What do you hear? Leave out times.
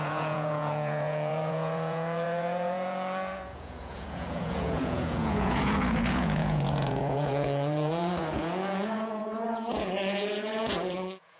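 Rally cars passing at full throttle on a tarmac stage. One engine winds up in a long rising pull.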